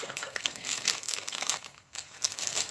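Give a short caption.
Plastic and paper packaging crinkling and tearing as a toy doll's accessory packets are unwrapped by hand.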